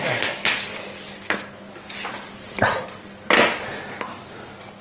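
Small metal savarin moulds holding brioche dough being set down and shifted on a metal baking tray: a few separate knocks and clinks, the loudest about three and a half seconds in.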